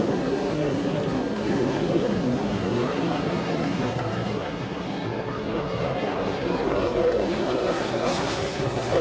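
Winged sprintcars' V8 engines racing on a dirt oval. The pack's engine notes rise and fall in pitch as they power through the turns and down the straight.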